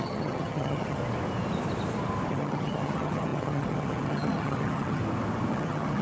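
Steady outdoor background noise, mostly a low rumble, with faint short high chirps here and there and no distinct hit or thump.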